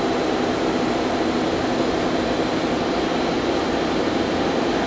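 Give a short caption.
Steady whirring hum of cooling fans in the open electrical cabinet of a powered-up Hardinge 710 XV CNC vertical machining centre, with a few faint constant tones over it.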